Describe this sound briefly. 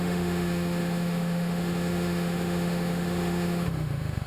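Honda SH300 scooter's single-cylinder four-stroke engine running through an Arrow Reflex 2 aftermarket exhaust.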